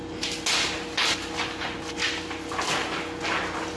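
Plastic bags and paper rustling and crinkling as bagged shirts are handled at a cardboard box: several short bursts, the loudest just over half a second in and another just after a second in, over a steady hum.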